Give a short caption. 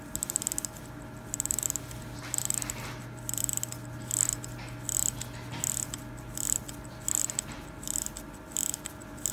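Davis skeleton mechanical watch being hand-wound at the crown.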